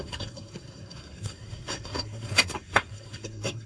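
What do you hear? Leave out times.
Shop work noise: scattered clicks and knocks of hand tools and metal parts, over a steady low hum.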